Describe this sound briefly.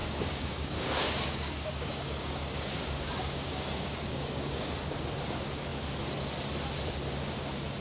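Boat under way: a steady low engine hum under the rushing water of the wake along the hull and wind on the microphone.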